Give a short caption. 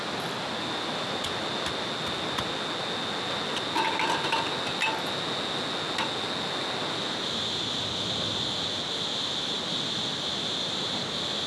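Steady rush of a wide, fast-flowing river.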